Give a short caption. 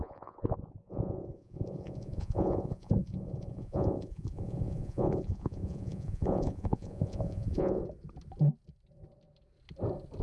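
Muffled underwater noise through a diving camera.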